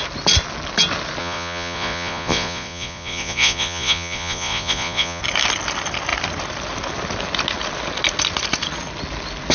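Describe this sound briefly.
Cooking in a cast-iron wok pot: a wooden stirring stick scrapes through cabbage and mince and knocks against the pot, giving sharp, ringing clinks.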